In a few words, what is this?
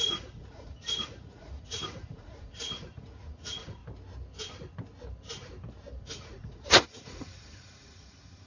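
air brakes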